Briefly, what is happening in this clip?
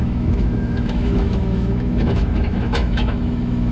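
Diesel engine of a work machine running steadily, with frequent short knocks and clanks throughout.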